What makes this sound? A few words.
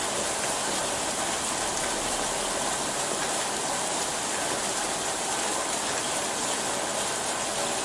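rain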